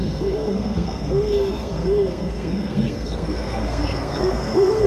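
Nature soundscape of the kind played in a park-themed exhibit: about ten short, soft owl-like hoots, each rising and falling, over a steady high insect-like trill.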